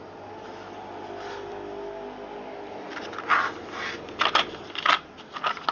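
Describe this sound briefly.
Hands handling and opening a clear plastic toy-train display case: irregular clicks, scrapes and rattles of the plastic, in clusters with quieter stretches between.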